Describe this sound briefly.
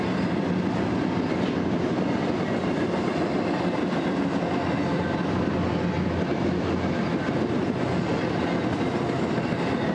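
Double-stack intermodal freight train's container-laden well cars rolling past, their steel wheels running on the rails in a steady, unbroken sound with a few held tones running through it.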